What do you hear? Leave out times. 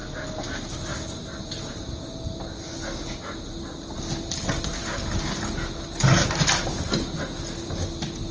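Two dogs, an Australian Shepherd and a golden retriever, playing tug-of-war with a rope toy: panting, scuffling and claws on the floor.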